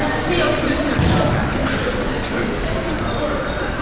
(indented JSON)
{
  "title": "Sanderstraße, Berlin, Deutschland - car-free Sunday afternoon",
  "date": "2021-06-06 15:20:00",
  "description": "listening to street sounds, Sunday afternoon early Summer, all cars have temporarily been removed from this section of the road, in order to create a big playground for kids of all ages, no traffic, no traffic noise, for an afternoon, this street has become a sonic utopia.\n(Sony PCM D50, Primo EM172)",
  "latitude": "52.49",
  "longitude": "13.43",
  "altitude": "47",
  "timezone": "Europe/Berlin"
}